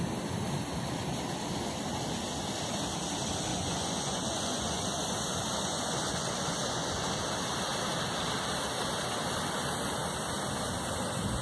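Steady rushing of water running out through an eroded channel as a lake drains toward the sea through a breach in its beach.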